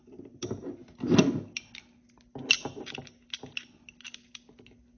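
Pistol parts clicking and knocking by hand as the Beretta PX4 Storm's barrel and captive recoil spring on its plastic guide rod are worked back into the slide. Scattered small clicks, with a louder clunk about one and a half seconds in and a sharp click a little later.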